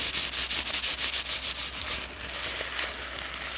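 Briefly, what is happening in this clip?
Paper bag being crinkled and crumpled by hand: dense, crisp crackling throughout.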